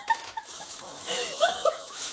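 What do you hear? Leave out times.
Domestic cat on a leash meowing a few times in short, rising-and-falling calls.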